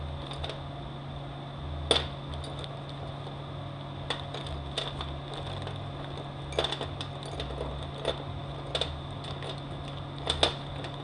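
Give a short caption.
Scattered sharp metallic clicks and clinks of steel bushing tools being handled against a transmission part, about eight in all, over a steady background hum.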